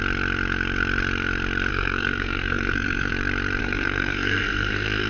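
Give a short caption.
Engine of a towing vehicle running at a steady speed, with a steady high whine over it.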